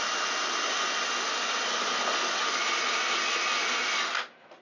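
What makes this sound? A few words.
cordless drill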